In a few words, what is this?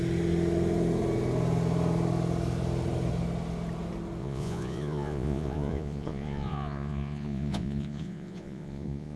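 boat engine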